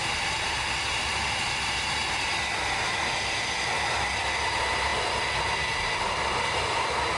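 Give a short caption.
Handheld hair dryer running steadily, blowing hot air on a tablet's glass to soften the screen adhesive before it is pried open. Its rush of air carries a steady high-pitched motor whine.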